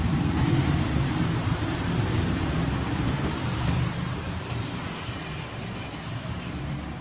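A low engine rumble from a motor vehicle running, strongest at first and growing fainter over the second half.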